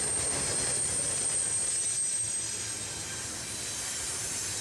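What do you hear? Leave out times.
Double-stack intermodal freight train rolling past: a steady rumble of steel wheels on rail, with high-pitched wheel squeals that come and go.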